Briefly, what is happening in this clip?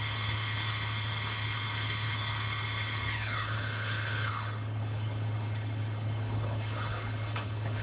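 Haas VF-2SS CNC mill's high-speed spindle whining with several steady tones.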